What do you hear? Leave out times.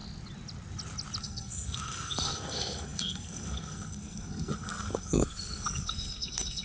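Low rumbling wind and clothing noise on a chest-worn action camera's microphone while tangled monofilament fishing line is picked apart by hand.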